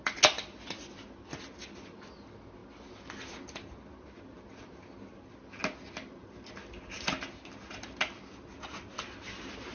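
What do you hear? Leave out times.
Thin cardboard packaging being handled.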